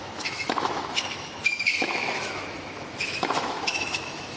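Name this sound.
tennis rally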